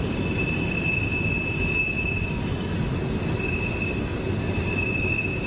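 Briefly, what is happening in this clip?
Long freight train rolling around a sharp curve: a steady rumble of the cars, with high wheel-flange squeal from the wheels grinding against the rail on the curve.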